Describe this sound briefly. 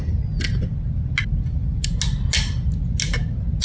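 A scatter of light metal-on-polymer clicks from a steel punch being worked against the takedown-lever spring and lever in a Glock 43X pistol frame.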